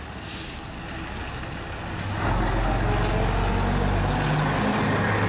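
Diesel engine of a vintage single-deck bus running as it passes close by, growing louder about two and a half seconds in. A short hiss about half a second in.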